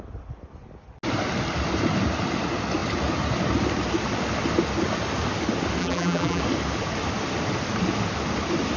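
Heavy rain pouring down, starting abruptly about a second in: a steady, dense rushing hiss with no pauses. Before it, only faint outdoor sound with a few soft knocks.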